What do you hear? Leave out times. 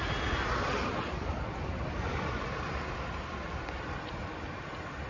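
Wind rumbling over a phone microphone on a moving bicycle, with road noise underneath.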